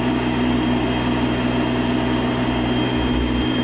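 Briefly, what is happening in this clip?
Mahindra eMax 20S sub-compact diesel tractor engine running steadily, with a faint high whine coming and going.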